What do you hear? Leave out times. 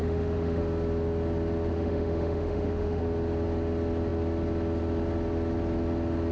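Cessna 172's piston engine and propeller running steadily at high power in the climb after a go-around, heard from inside the cabin as a constant drone.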